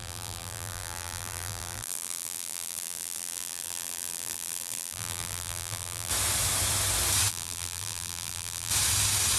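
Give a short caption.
Hot-water pressure washer cleaning paving: the machine runs with a steady low hum under the hiss of the water jet on the slabs.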